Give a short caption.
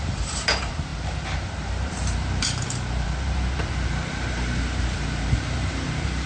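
A few sharp metallic clinks of tools and engine parts being handled during engine disassembly.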